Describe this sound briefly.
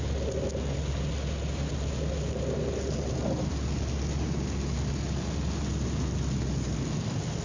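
Rain heard from inside a car's cabin over a steady low rumble of the car on the road.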